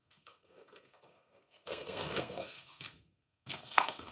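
A kitchen knife slicing through the tape and cardboard of a shipping box, and the flaps being pulled open: two bursts of scraping and rustling cardboard, with a couple of sharp clicks near the end.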